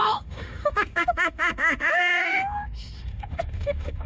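A woman laughing: a quick run of about six high-pitched 'ha' pulses about a second in, ending on a drawn-out note.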